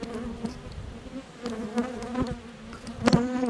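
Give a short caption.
Honeybees buzzing over an opened hive, a steady hum whose pitch wavers as bees fly close past.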